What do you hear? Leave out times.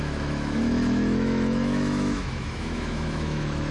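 ATV engine running steadily under load on a rutted dirt trail, heard up close from on board.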